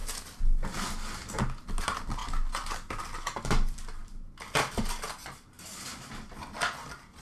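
A cardboard hobby box of hockey cards and its wrapped packs being handled on a counter: irregular clicks and knocks with short rustles, the loudest about half a second in and again about three and a half seconds in.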